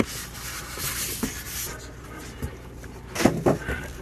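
Handling noise from unpacking a shipping box of bagged animals: packaging rustling, with a scattering of light knocks and clicks and a cluster of them about three seconds in.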